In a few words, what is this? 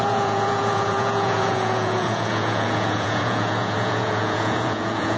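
tractor engine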